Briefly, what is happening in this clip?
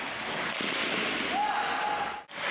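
Ice hockey practice on a rink: skate blades scraping the ice, with sharp cracks of sticks hitting pucks echoing in the arena.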